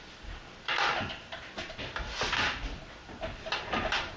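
Several sharp, irregular knocks and clunks from an elliptical trainer as a person steps up onto its foot pedals. The loudest knocks come about a second in and again near the middle.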